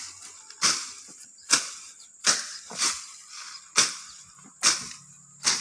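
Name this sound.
grass cutting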